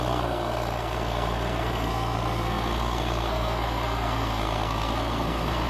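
Belarus MTZ-50 tractor's four-cylinder diesel engine running steadily under load as it pulls a heavily loaded sugarcane trolley. The sound drops suddenly near the end.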